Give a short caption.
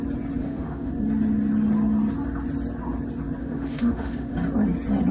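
Steady low room hum with small handling sounds of a syringe and glass medicine vial on a counter.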